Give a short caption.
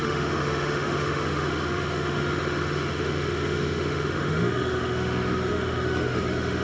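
Mahindra Novo 605 tractor engine running steadily while powering a Bull backhoe loader's hydraulics as it digs and loads soil, its note stepping up and back down several times as the arm takes load.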